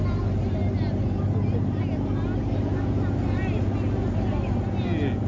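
A river boat's engine running with a steady low hum, with faint voices talking over it.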